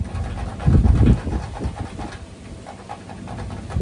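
Cloth rubbing and wiping over the plastic front of an old TV/VCR combo, with a brief low rumble about a second in.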